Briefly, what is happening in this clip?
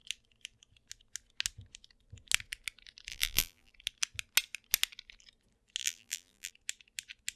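Fidget cube worked by hand close to a microphone.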